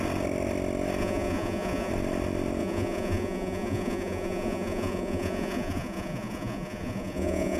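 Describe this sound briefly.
Honda Dax's small four-stroke single-cylinder engine running under way.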